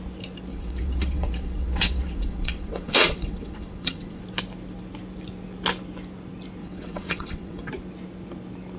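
Eating a cooked shrimp by hand: chewing, with the small clicks and crackles of the shell being peeled off by the fingers scattered through, the loudest about two and a half seconds in.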